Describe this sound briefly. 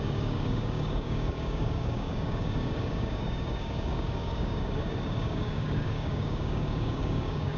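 KTM RC 390's single-cylinder engine running while the bike is ridden, its pitch rising and falling again and again as the speed changes, over a steady rush of noise.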